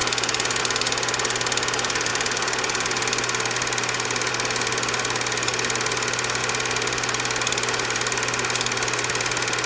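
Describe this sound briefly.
8mm film projector running steadily: an even mechanical hum and whir from the motor and film mechanism, with no change across the picture's cuts.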